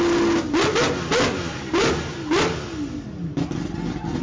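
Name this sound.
rotary engine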